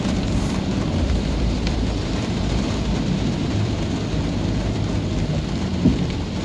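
Steady rain on a car, heard from inside the cabin, over a low rumble of the car and surrounding traffic. A single short knock about six seconds in.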